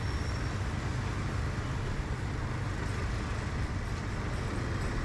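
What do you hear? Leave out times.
Steady street traffic noise from passing motor vehicles.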